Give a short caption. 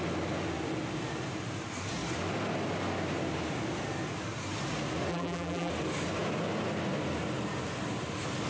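1977 Corvette's 350 small-block V8 running steadily.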